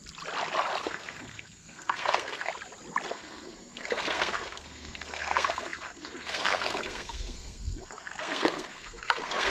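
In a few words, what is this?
wading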